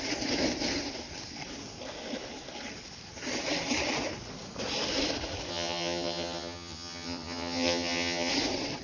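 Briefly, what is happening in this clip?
Skis sliding and carving on groomed, hard-packed snow.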